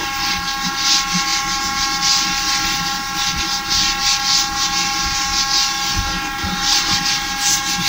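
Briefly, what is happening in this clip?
Cloth rubbing wax polish over the metal bed and fence of a surface planer.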